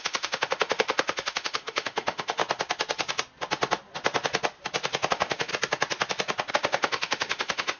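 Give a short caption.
Rapid, evenly paced tapping on a car's front fender panel with a paintless-dent-repair tap-down tool, knocking down a dent in runs of many taps broken by short pauses.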